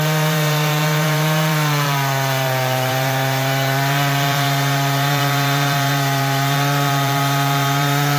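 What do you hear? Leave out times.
Husqvarna 445 two-stroke chainsaw with a custom-sharpened ripping chain.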